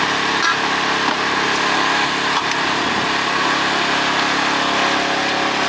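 Small engine running steadily, then slowing and dying away near the end, its pitch falling.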